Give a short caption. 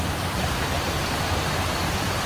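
Steady hiss of outdoor forest ambience.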